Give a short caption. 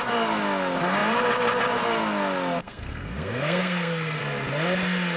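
Mazda MX-5 and Subaru BRZ exhausts revved in turn from a standstill, each engine note rising and falling with repeated throttle blips.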